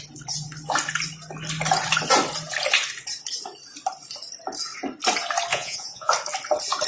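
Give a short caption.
Thin curry in an aluminium pressure cooker being stirred with freshly added water: irregular sloshing and splashing, with short knocks of the spoon against the pot.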